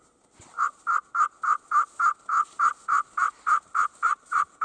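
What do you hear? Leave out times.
Primos hand-held turkey call worked in runs of quick, evenly spaced yelps.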